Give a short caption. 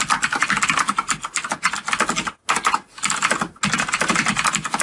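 Fast typing on a computer keyboard: runs of rapid keystrokes broken by short pauses.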